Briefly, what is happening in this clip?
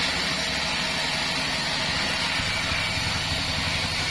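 Bandsaw36 band sawmill running steadily, its blade sawing through a mahogany log.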